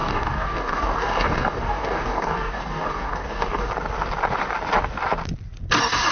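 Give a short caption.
Moto Guzzi Griso V-twin motorcycle engine running as the bike rides along a gravel road.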